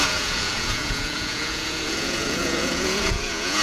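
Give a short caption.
Motocross bike engine revving hard and dropping away again and again as the rider works the throttle through the gears, with knocks from the bike hitting bumps in the track.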